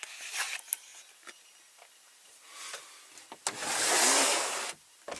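Scattered knocks and rustles of someone moving about in a small yacht's wooden cabin, then a loud scraping noise lasting over a second, starting about three and a half seconds in.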